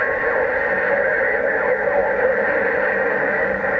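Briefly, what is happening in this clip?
Steady static from an HR2510 radio's speaker tuned to 27.085 MHz with no one transmitting, a constant hiss with faint steady tones in it.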